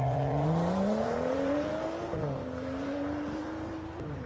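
Exhaust of a BMW F30 3 Series sedan with an aftermarket modified exhaust, accelerating hard and rising in pitch through a gear. It upshifts with a sudden drop in pitch a little over two seconds in, pulls again and shifts once more near the end, fading as the car pulls away.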